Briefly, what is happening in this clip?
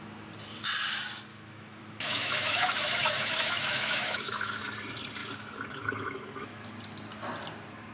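Kitchen tap running into a rice cooker's inner pot while rice is washed by hand.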